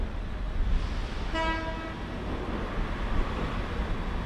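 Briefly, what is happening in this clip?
Ichibata Electric Railway 1000 series electric train running over the yard tracks, its wheels clacking over rail joints and points.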